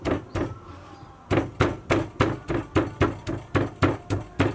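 Wooden pestle pounding red chili and garlic in a mortar: three strokes, a short pause, then steady pounding at about three to four strokes a second from about one and a half seconds in.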